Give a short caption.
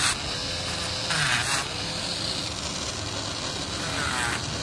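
Electric nail drill (e-file) buzzing as its bit grinds gel top coat off an acrylic nail, with many short scraping strokes as the bit is pressed on and lifted.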